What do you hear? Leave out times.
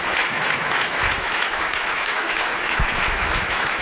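An audience applauding steadily for a long while.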